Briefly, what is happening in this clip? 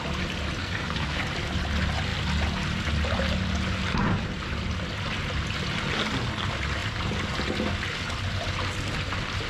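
Small waterfall splashing steadily into a koi pond.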